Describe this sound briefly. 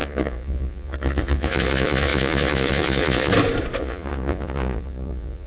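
Automatic gunfire in a firefight.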